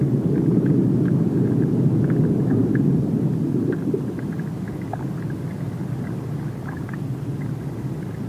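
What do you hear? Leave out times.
Ambient soundtrack of a short film on ocean life.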